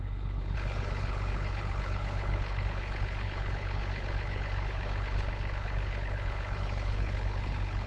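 Tractor's turbocharged diesel engine running steadily, heard up close at the open engine bay. About a second in it gets brighter and a steady whine comes in over the low engine note.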